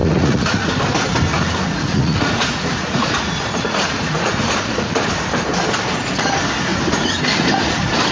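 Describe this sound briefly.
Passenger train coach running at speed: a steady rumble with the wheels clattering over the rail joints in irregular clicks.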